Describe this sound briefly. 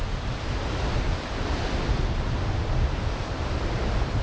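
Wind buffeting the microphone with a strong, uneven low rumble, over the steady wash of ocean surf breaking on the shore.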